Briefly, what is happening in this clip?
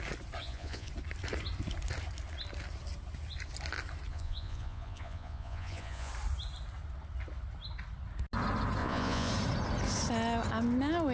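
Footsteps crunching irregularly on a gravel woodland path, with a low wind rumble on the microphone.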